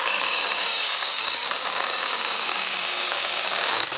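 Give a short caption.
Stihl GTA 26 battery mini chainsaw running and cutting through a thin dry branch.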